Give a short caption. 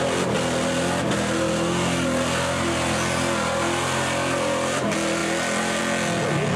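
Lifted mud trucks' big engines revving hard while ploughing through a flooded mud pit, the pitch rising and falling with the throttle.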